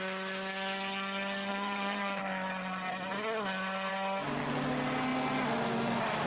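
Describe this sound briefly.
Toyota Yaris WRC rally cars, 1.6-litre turbocharged four-cylinder engines, running flat out at high revs.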